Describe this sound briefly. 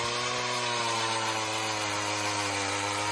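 Gas-powered ice auger's small engine drilling through lake ice.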